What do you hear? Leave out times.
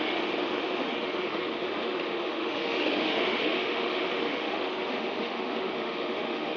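Twin piston engines of a Piper Aztec running at low taxi power, heard from inside the cockpit as a steady drone.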